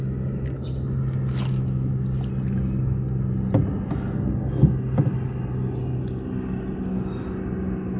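A steady low motor hum, with a brief hiss about a second in and a few sharp knocks about halfway through.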